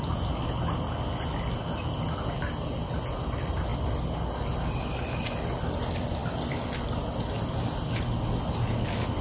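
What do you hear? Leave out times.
Insects trilling in a steady, unbroken high-pitched chorus, over a faint low background rumble.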